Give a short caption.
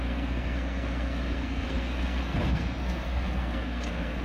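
Caterpillar 312 hydraulic excavator's diesel engine running steadily while it digs and loads earth, heard from a distance.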